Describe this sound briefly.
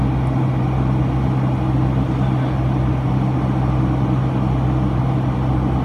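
Cabin noise of a Boeing 757-200 in flight, heard from a window seat beside the wing and engine: the jet engines and rushing air make a steady drone with a deep hum and a few faint high tones, unchanging throughout.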